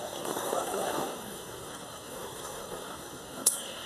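Low room tone with a faint rustle in the first second or so, and one short sharp click near the end.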